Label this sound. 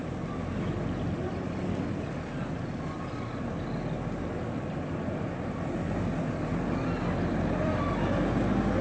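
truck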